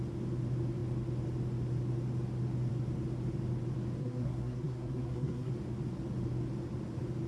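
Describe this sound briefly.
Inside an airplane cabin in flight.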